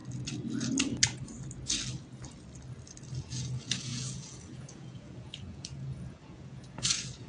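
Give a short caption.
Handfuls of wet, salted grated raw potato squeezed by hand, squishing as the water drawn out by the salt is pressed out and drips. Scattered light clinks and jingles of glass bangles and of hands touching the glass and steel bowls.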